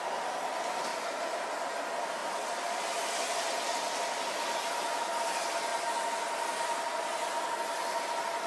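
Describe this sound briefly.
O scale model trains running on the layout: a steady, continuous running noise of small electric motors and metal wheels on the track.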